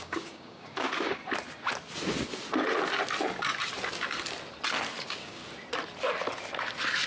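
A string of irregular rustles, scrapes and soft knocks, loudest a little under three seconds in.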